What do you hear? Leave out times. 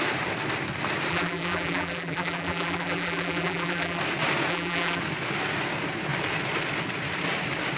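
Heavy rain beating on a car's windows and roof, heard from inside the moving car as a steady dense hiss full of small drop hits, over the car's running noise on the wet road.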